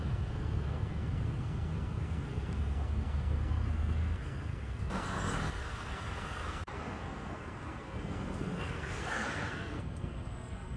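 Street traffic noise: vehicle engines running with a heavy low rumble for the first few seconds, then lighter road noise. The sound changes abruptly several times, at cuts between recordings.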